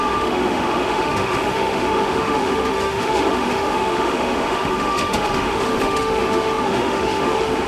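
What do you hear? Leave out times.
Tractor engine running at a steady speed while pulling a hay rake: a constant drone with a few held whining tones that do not change.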